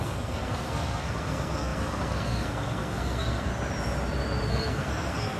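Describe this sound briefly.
Diesel engine of a rear-loader compactor garbage truck running with a steady low rumble as the truck pulls up and stands.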